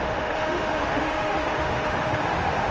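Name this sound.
truck engine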